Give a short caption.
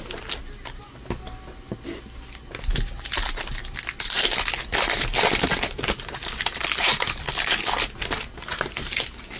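A trading-card pack wrapper being torn open and crinkled by hand.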